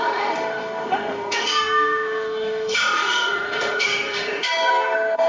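Large brass temple bells struck again and again, a fresh strike every second or so, the long ringing of several bells of different pitch overlapping.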